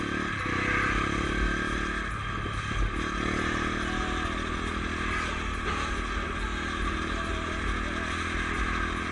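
Dirt bike engine running under way as it is ridden, heard from the rider's position. The engine note breaks briefly about two and a half seconds in, then holds steady.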